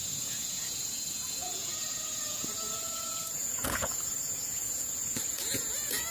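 Insects buzzing steadily in one high-pitched tone, with a single sharp knock about three and a half seconds in and a few fainter clicks after it.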